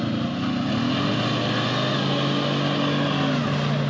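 Quad bike (ATV) engine revving up and down under load as it pushes through deep mud, then holding a steady note for a few seconds before the revs drop near the end.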